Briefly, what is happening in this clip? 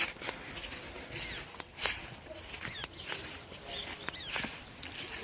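Footsteps on a dirt and grass field track, irregular soft scuffs, with small birds chirping in short repeated calls.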